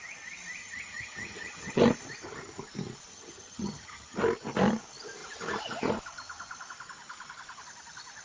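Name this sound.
lion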